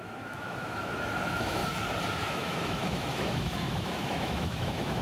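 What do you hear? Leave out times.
Passenger express hauled by an Indian Railways electric locomotive running through a station at speed in heavy rain: steady rumble and wheel noise of the coaches rushing past.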